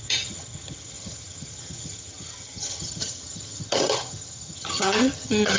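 A metal spoon clinking against steel and aluminium vessels as salt and red chilli powder are spooned into a pressure cooker: a handful of sharp clinks, one about a third of a second in and the rest in the last two seconds.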